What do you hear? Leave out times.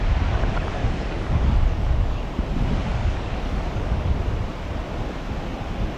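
Steady rush of river water pouring over a weir.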